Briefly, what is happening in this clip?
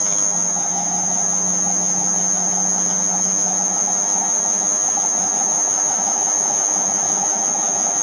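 Prototype 800-watt sine-wave inverter running unloaded: a steady high-pitched whine over a lower hum.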